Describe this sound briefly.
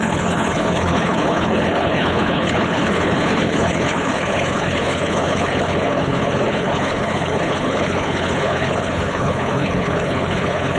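John Deere 3036EN 36 hp mini tractor's diesel engine running steadily.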